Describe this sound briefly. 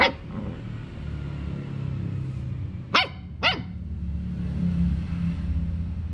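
A dog barks a few times.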